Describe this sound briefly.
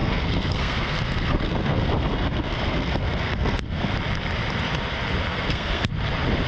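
Storm wind blasting across the microphone with heavy rain, a loud steady rush of noise with a few momentary breaks.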